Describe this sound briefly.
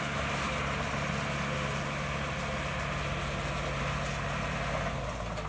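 Heavy diesel engine of earthmoving machinery running continuously.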